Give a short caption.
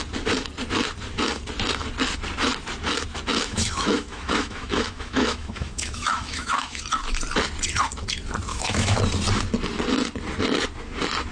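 Close-miked crunching and chewing of shaved ice topped with matcha, the small ice crystals crackling between the teeth in quick, uneven bites throughout.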